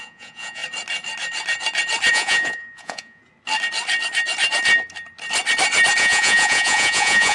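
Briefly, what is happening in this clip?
Hacksaw blade sawing through a padlock's case-hardened steel shackle in steady back-and-forth strokes, a metallic rasp with a ringing edge.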